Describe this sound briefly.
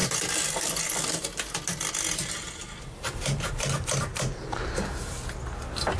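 Rear hub of a Trek 8.2 DS bicycle in a work stand, ratcheting in a rapid run of even clicks as the cranks are turned by hand.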